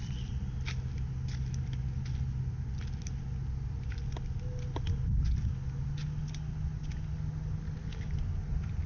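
Honey bees buzzing around the hives as a steady low hum that swells and shifts pitch about five seconds in, with scattered faint clicks.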